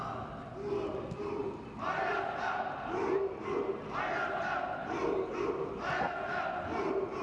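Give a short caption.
Several men's voices shouting in drawn-out, chant-like calls.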